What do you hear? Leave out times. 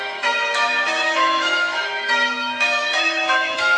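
Change ringing on the ring of six church bells of St Mary the Virgin, Turville (tenor 7-3-11 cwt in B-flat, with an Eijsbouts treble). The bells strike one after another in a steady, even rhythm without a break.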